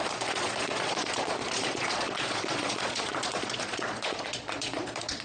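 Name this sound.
applause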